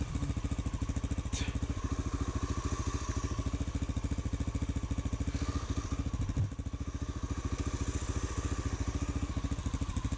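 Enduro motorcycle engine running steadily at low revs close by, with an even pulsing beat and a brief dip about six seconds in.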